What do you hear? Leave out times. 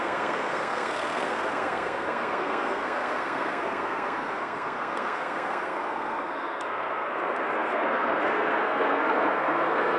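Single-engine F-16 fighter jet taking off on full afterburner.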